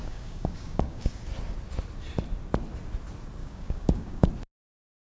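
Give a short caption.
Clinical chest percussion.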